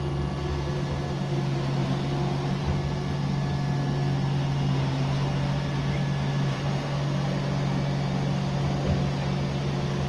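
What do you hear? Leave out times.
Robot vacuum cleaners running.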